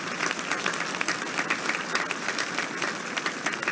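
A large audience applauding: many hands clapping in a dense, steady patter.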